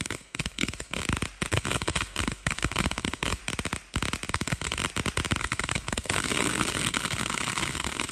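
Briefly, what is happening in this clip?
Ground fountain firework spraying sparks with a continuous hiss and rapid, dense crackling.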